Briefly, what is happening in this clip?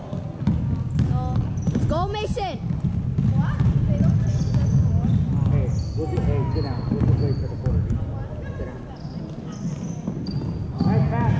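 Game sounds of a youth basketball game in a gym: a basketball bouncing on the hardwood floor, short high sneaker squeaks, and indistinct shouting from players and spectators, all echoing in the hall.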